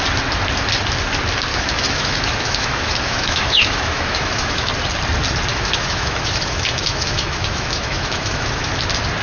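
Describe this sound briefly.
Heavy rain pouring down in a steady hiss.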